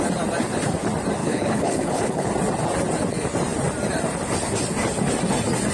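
Suburban local train running along the track, heard from aboard: a steady rumble with continuous rattle and clatter of the wheels and coach, and a faint high hiss above it.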